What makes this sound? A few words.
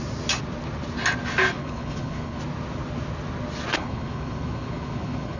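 metal clanks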